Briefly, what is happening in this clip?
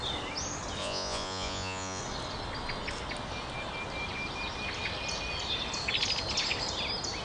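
Outdoor ambience of small birds calling, many short high chirps throughout.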